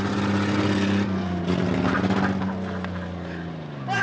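SUV engine running steadily at low speed, a low hum that fades a little and drops slightly in pitch near the end.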